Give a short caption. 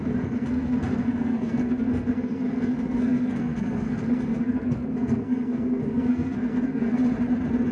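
San Francisco cable car running along its California Street track: a steady, loud mechanical hum over a rumbling clatter.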